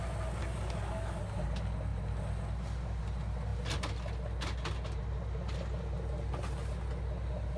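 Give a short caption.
Fishing boat's engine running steadily with a low hum, over which come scattered sharp knocks and clanks from stone crab traps and gear being handled on deck.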